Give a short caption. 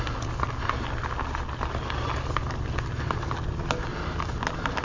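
Polygon Siskiu T7 full-suspension mountain bike rolling over a loose, stony dirt trail: steady tyre noise on gravel with many small clicks and rattles over a steady low rumble.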